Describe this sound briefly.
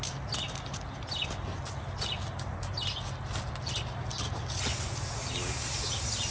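Gaited horse's hoofbeats on soft arena sand: quick, irregular footfalls over a steady low rumble.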